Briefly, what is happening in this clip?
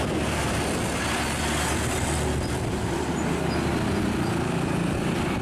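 Heavy Hino diesel trucks with trailers driving past on the highway: a steady low engine hum under tyre and traffic noise.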